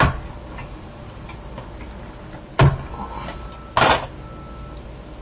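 Three sharp clunks of kitchenware being handled around a stew pot, the last one slightly longer, over a low steady kitchen background.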